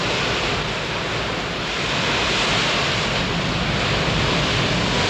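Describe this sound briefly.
Sea surf washing onto a beach.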